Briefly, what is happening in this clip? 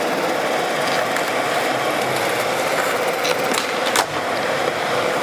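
Skateboard wheels rolling over a smooth concrete floor with a steady hum, broken now and then by sharp clacks of the board popping and landing.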